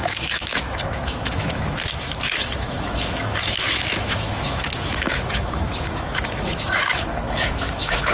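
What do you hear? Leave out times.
Giant panda biting and chewing sugarcane: about six sharp, loud crunches as it bites off pieces, with quieter crackly chewing clicks in between.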